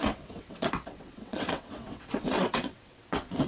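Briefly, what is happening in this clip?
Handling noises from hand tools being worked around plastic ceiling vent fittings: repeated sharp clicks and knocks, with a few longer stretches of scraping and rattling.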